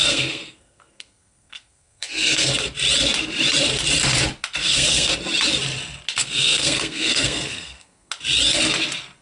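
Radio-controlled CaDA brick-built toy car driving across a hard wood-grain floor: its electric drive and plastic wheels on the floor, in about five bursts of one to two seconds as it is driven in spurts.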